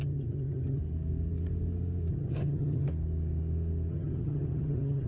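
Steady low mechanical hum with a few faint clicks; its pitch shifts slightly a little past one and a half seconds in.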